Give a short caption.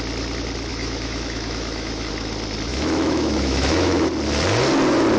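Straight-piped Ford Taurus exhaust.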